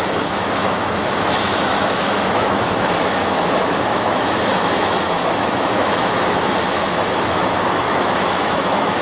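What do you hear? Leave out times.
E259 series Narita Express electric train moving past at close range on an underground platform.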